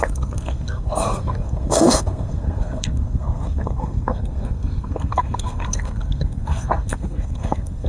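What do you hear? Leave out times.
Close-miked eating sounds: chewing, lip smacks and slurping of spicy instant noodles.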